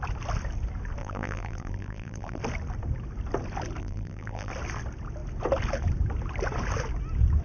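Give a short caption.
Kayak paddle strokes: the blades dip and pull through lake water in a steady alternating rhythm, with a short splash at each stroke. Wind buffets the deck-mounted microphone in a low rumble underneath.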